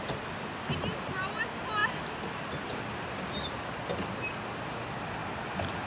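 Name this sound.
rowboat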